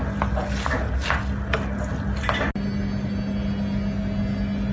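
Wooden spoon stirring chopped broad beans, mince and tomato sauce in a sizzling stainless steel pan, with several sharp knocks of the spoon against the pan. The loudest knock comes in the middle. About two and a half seconds in, the sizzle and stirring cut off abruptly, leaving a steady low hum.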